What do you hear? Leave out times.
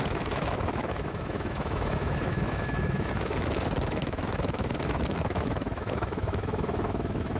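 Helicopter rotor and engine heard from inside the cabin in flight: a loud, steady drone throughout.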